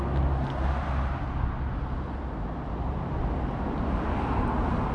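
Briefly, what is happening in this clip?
A John Deere 6140M tractor's 4.5-litre four-cylinder diesel engine idling steadily, with a low, even hum.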